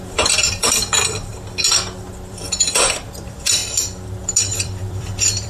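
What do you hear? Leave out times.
Light metal clinks and knocks of a polished metal exhaust header pipe being worked by hand against the exhaust port and studs of an ATV engine's cylinder head. The knocks are irregular and come in small clusters.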